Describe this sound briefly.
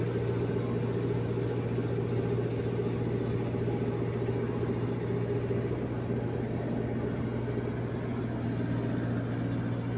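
Large diesel engine idling steadily with a low, even hum.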